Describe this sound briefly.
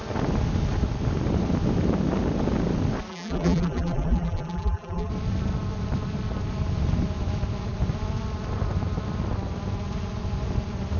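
Xiaomi drone's motors and propellers whining steadily, picked up by the drone's own microphone.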